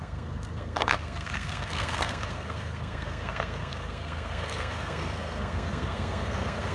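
Nissan pickup truck wading through a shallow stream: its engine drones low and steady while water sloshes and splashes around it, growing slowly louder as it comes closer. A brief sharp knock about a second in.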